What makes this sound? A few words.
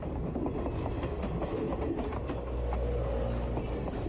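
train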